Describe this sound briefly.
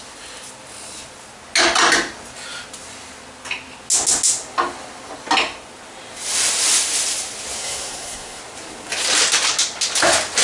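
Kitchen handling noises: scattered knocks and clatters of utensils and dishes on a countertop.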